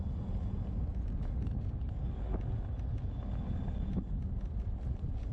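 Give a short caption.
Homemade all-wheel-drive mobility scooter rolling steadily along a trail: a continuous rumble of wheels and drive, with a faint high whine that comes and goes and a few sharp knocks.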